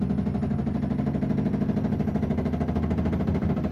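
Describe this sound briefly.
Bush Rapid 15 washing machine on its final spin.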